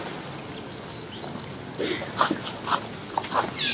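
A run of short clicks and rustles in the second half, with a couple of faint high chirps.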